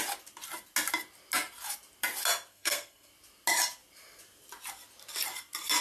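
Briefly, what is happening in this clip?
Metal spoon clinking and scraping against a metal pan and a glass baking dish as white sauce is scooped and spread over lasagna sheets.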